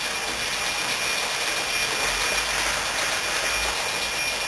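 Train running: a steady rushing noise with a faint, high, steady whine over it, and a low rumble that swells in the middle.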